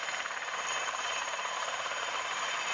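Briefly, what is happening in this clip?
Romanian Air Force IAR 330 Puma military helicopter flying close by: a loud, steady noise of its turbine engines and rotor, with a thin high whine running through it.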